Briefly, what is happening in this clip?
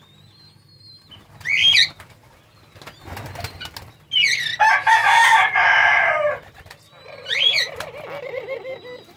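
Wings flapping as a ringneck dove squab is fed by its parents at the nest.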